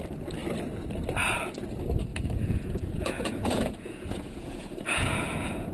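Wind rushing over the microphone and water washing against a small boat's hull, with two louder swishes of water and a few sharp knocks in the middle.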